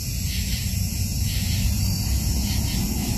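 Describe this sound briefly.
Crickets or other night insects chirping in a steady, regular rhythm with high steady trills, over a low steady rumble.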